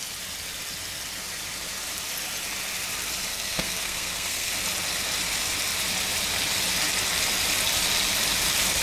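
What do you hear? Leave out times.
Chicken pieces frying in a pan: a steady sizzle that grows gradually louder.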